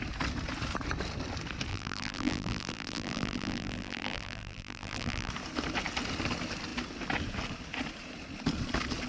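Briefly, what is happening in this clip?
Mountain bike descending a rough singletrack: tyres rolling over rock and dirt, with constant rattling clicks and knocks from the bike over the bumps.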